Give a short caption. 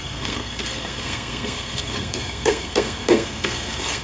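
Shaving brush working soap lather over about six days of beard stubble in circular swirls: faint scratchy rubbing.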